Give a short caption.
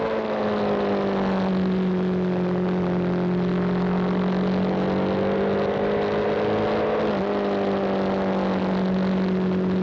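Sportbike engine at track speed, heard from on board with wind rushing over the microphone. Its pitch falls as the bike slows into corners and climbs again as it accelerates.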